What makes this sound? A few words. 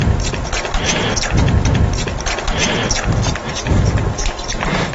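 bone anchor driver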